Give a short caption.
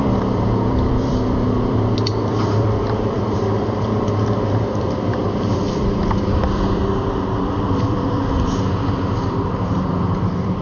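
Engine running steadily at a constant speed.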